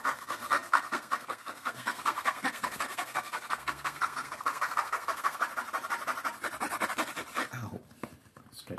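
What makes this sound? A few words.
lint brush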